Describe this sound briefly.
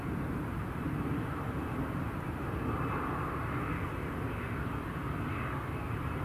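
Boeing 737 jet engines (CFM56 turbofans) running steadily.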